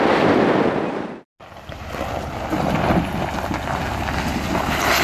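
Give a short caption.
Wind rushing over the microphone of a moving truck.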